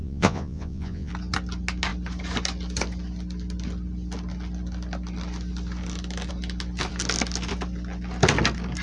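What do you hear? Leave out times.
Irregular clicks, taps and crinkling of a cardboard trading-card box and its packaging being handled and opened, with a few longer rustles and tears. A steady low hum runs underneath.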